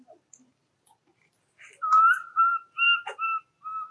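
Baby macaque crying for its mother: a run of five short, high, whistle-like calls starting about halfway in, the first one rising and the longest.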